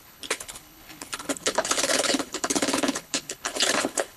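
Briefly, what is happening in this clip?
Carrion crow bathing in a plastic basin: quick bouts of splashing and wing-flapping in the water, sped up into rapid spattering bursts.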